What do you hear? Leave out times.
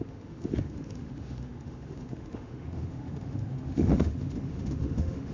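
Electric bicycle riding along a city street: a steady low rumble of road and wind noise, broken by a few sharp knocks and rattles over bumps.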